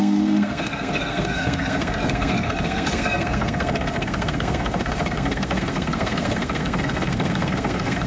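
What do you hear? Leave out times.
Shay No. 4 geared steam locomotive under way with a steady hiss and rumble.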